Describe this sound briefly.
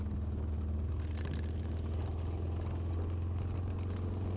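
Buggy Kadron's air-cooled VW 1600 flat-four running steadily while driving on the road, its pitch drifting gently up and down with the throttle, under a constant low drone. Road and wind noise come through the open-sided body.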